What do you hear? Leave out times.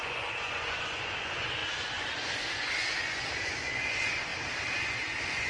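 The Ilyushin Il-76TD's four D-30KP turbofan engines run with a steady whine over a jet rush.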